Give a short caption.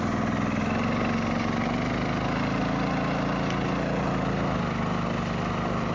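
Honda HS970 two-stage snowblower's single-cylinder four-stroke engine running steadily while it throws snow, with a rushing hiss over the engine note.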